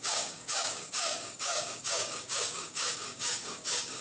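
A man breathing in and out fast and forcefully, about two sharp breaths a second in an even rhythm, deliberately pushing his breathing rate up.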